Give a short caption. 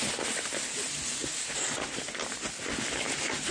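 Oxford Sandy and Black piglets rooting in straw: rustling and snuffling clicks throughout.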